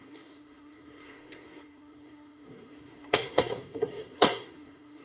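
A few sharp knocks of plates or tableware being handled at a dining table: a quick cluster about three seconds in and one more about a second later, over a faint steady hum.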